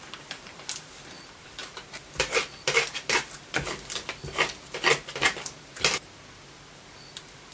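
Thin plastic icing pouch crinkling and crackling as a small plastic spoon presses and scrapes it against a tabletop. A few faint ticks come first, then a dense run of sharp crackles and taps for a few seconds, which stops abruptly.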